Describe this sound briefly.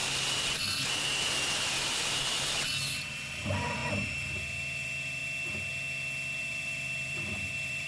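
Ghost Gunner 3 desktop CNC mill drilling the trigger and hammer pin holes in an aluminium AR-15 lower receiver, its spindle giving a steady high whine.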